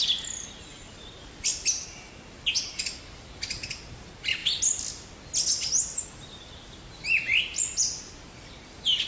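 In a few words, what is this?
chickadee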